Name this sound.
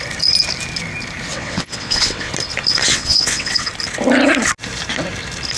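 dog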